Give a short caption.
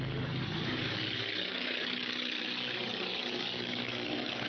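Propeller airliner engines at takeoff power.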